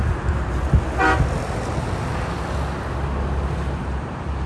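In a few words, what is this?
road traffic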